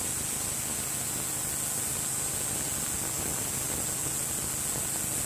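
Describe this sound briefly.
Excell 3100 PSI gas pressure washer running steadily, its small engine's hum under a steady high hiss of the high-pressure spray striking concrete.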